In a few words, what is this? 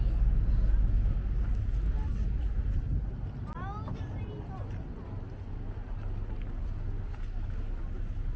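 boat engine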